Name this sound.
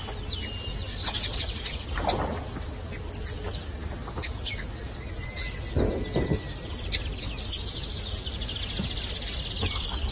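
birds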